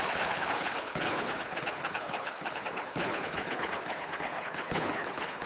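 Daytime fireworks going off: a dense, continuous crackle of firecrackers, broken by about four heavier bangs spaced a second or two apart.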